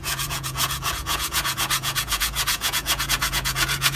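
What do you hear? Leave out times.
Sandpaper rubbed by hand over antifouling paint on a boat's hull. First come quick, short strokes that grow louder.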